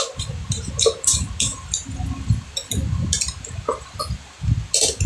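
Irregular small clicks and light knocks of parts and wires being handled, about a dozen in all, over low uneven bumping.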